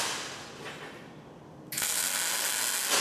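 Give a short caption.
Electric arc welding.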